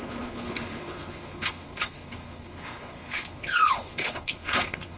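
Sharp metallic clicks and clinks of steel nuts, bolts and tools handled against a galvanised steel tow bar rail while bolts are fitted by hand, with a short falling squeak about three and a half seconds in.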